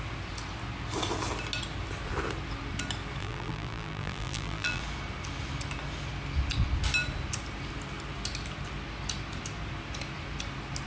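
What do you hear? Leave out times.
Metal spoon and chopsticks clinking and scraping against a glass bowl of noodle soup in scattered light taps, with a few duller knocks.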